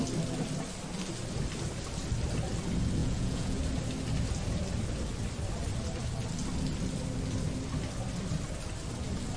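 Heavy rain falling steadily over a continuous low rumble of thunder during a thunderstorm.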